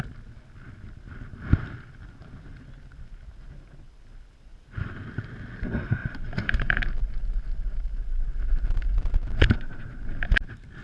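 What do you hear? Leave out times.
Wind buffeting the microphone on an open kayak.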